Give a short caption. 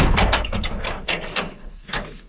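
A clatter of irregular knocks and clicks.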